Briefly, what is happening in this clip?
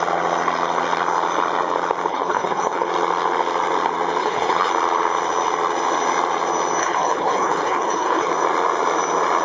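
Bell 206B-3 JetRanger III helicopter in flight close by, its turbine engine and two-blade rotor running loud and steady.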